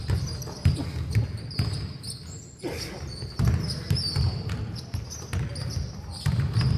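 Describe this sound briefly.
Basketball being dribbled on a hardwood gym floor, thudding repeatedly, with sneakers squeaking in short high chirps and players calling out.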